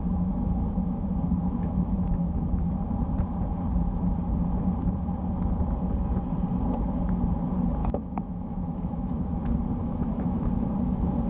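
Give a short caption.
Wind rumble and tyre-on-road noise picked up by a bicycle-mounted camera riding at speed.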